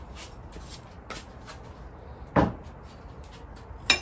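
A glazed ceramic bowl being handled and set down on a kiln shelf among other pots, with a single hard clunk about two and a half seconds in and faint rubbing and clicking around it.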